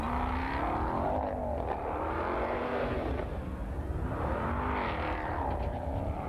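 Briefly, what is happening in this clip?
Ram 1500 TRX's supercharged 6.2-litre V8 revving as the truck spins donuts in loose dirt.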